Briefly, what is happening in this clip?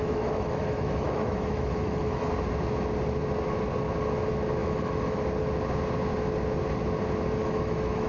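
NS electric train running at steady speed, heard from the cab: an even rumble of wheels on rail with a constant hum held at one pitch.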